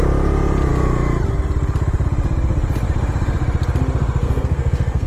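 Single-cylinder motorcycle engine revving up and back down about half a second in, then running at low speed as the bike rolls across grass. The engine cuts off suddenly near the end.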